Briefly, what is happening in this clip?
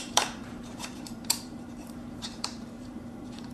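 Scattered light metal clicks and taps as a piston ring compressor band is handled around a piston with a hand tool, over a steady low hum.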